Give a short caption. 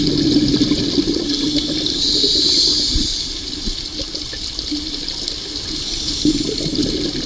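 Scuba diver breathing through a regulator underwater.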